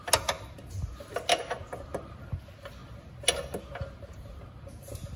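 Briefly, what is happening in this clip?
Steel hex drive shaft of a Snapper mower's friction drive being slid back through the drive wheel hub by hand: scattered metallic clicks and knocks with light scraping.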